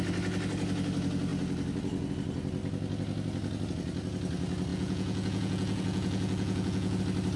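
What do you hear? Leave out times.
Suzuki sport motorcycle engine idling steadily, its idle speed shifting slightly a couple of times.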